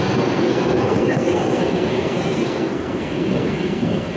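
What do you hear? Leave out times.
Delhi Metro train running, heard from inside the car.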